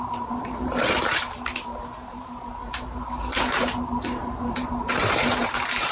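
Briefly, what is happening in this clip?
Crinkly foil snack bag of Cheetos rustling in four short bouts as a hand rummages inside it for pieces.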